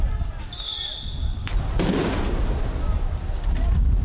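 Street clash with tear gas: crowd voices over a steady low rumble. About a second in, a shrill whistle-like tone lasts nearly a second; it is followed by a sharp crack and then a short, loud burst of noise about halfway through.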